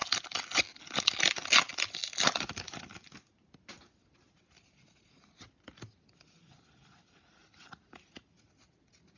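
Foil Pokémon card booster pack being torn open and crinkled for about three and a half seconds, then faint sliding and flicking of the cards as they are handled.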